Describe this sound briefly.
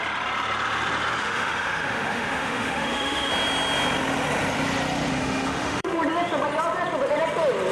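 Trucks driving past one after another, their diesel engines running.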